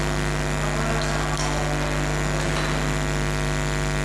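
Steady electrical mains hum from the stage amplifiers and PA system while nothing is being played, with a few faint clicks.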